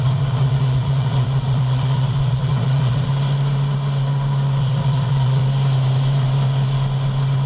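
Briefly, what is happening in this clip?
Suzuki Bandit 650's inline-four engine running steadily while riding.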